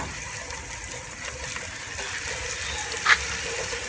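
Chopped onion, garlic and celery sizzling quietly in hot oil in a cooking pot as they are stirred, with one brief sharp utensil sound about three seconds in.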